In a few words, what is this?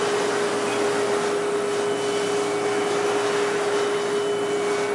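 machine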